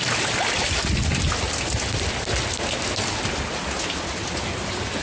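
Heavy rain falling steadily, drops splashing on wet ground and puddles with scattered individual drip ticks. A brief low rumble comes about half a second in.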